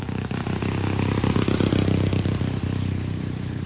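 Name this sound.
motorcycle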